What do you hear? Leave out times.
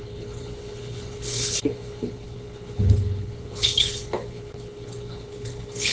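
Liquid seasonings poured from bottles onto a metal spoon and tipped into a pot: a few brief trickles and light spoon clinks.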